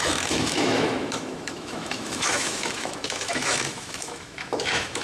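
A chair creaking and knocking as a man rocks back in it, with clothing rustling: irregular clicks and scrapes, the loudest about a second in and again near the end.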